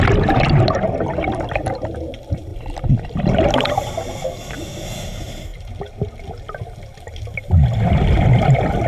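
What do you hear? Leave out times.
Scuba regulator breathing, heard underwater.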